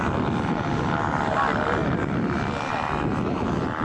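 Paramotor's backpack engine and caged propeller running steadily as it flies low overhead, with a buzzing engine note.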